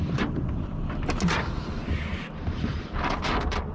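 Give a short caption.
Handheld steamer running with a steady hum and hiss, broken by scattered sharp clicks and crackles as old window tint film is worked off the rear glass.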